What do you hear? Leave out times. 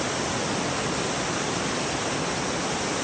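Günster Wasserfall, a mountain waterfall cascading down a rocky gorge.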